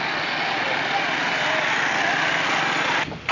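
Night street ambience: a steady wash of traffic noise with faint, indistinct voices mixed in. It cuts off abruptly near the end to a much quieter room tone.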